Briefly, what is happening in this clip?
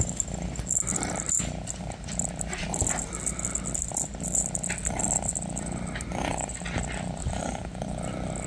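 Black Scottish Fold kitten purring steadily in a low, pulsing rumble, with a few faint clicks and rustles from the feather toy play.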